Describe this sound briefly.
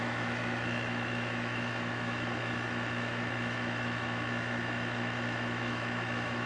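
2.5-ton Nordyne air-conditioning condensing unit running: a steady machine hum from its compressor and condenser fan, with several even tones over it.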